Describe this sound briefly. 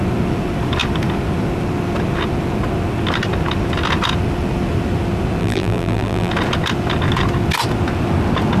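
Scattered light clicks and taps, about a dozen, over a steady hum.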